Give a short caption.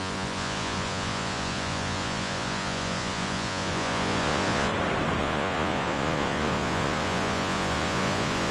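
Steady rush of water from waterfalls and a rocky mountain stream.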